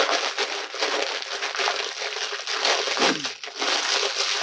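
Packaging crinkling and rustling as balls of yarn are handled, a continuous crackle of quick irregular crinkles.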